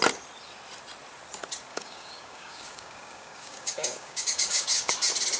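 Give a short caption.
Clay house bricks being stacked by hand.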